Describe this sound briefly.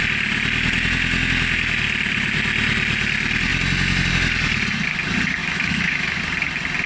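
Toyota 2C four-cylinder diesel engine running just after catching, its fuel lines freshly bled of air.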